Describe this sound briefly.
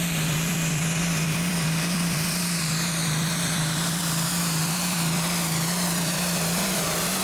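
Diesel pulling tractor's engine under full load, revving up as it launches with the weight-transfer sled.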